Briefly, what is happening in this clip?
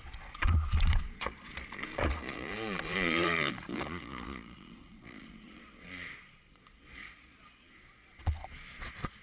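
Dirt bike engine revving unevenly on a steep dirt hill climb.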